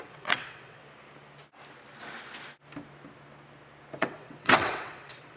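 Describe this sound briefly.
Metal knocks and clunks as a steel cantilever bracket is fitted into the slotted upright of an office panel.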